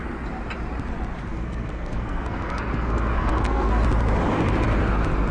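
A road vehicle passing, its low rumble swelling to its loudest about four seconds in and then easing off.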